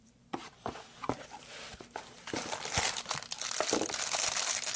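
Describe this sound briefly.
Cardboard packaging being opened and handled: rustling, tearing and scattered knocks as boxes are pulled out and set down.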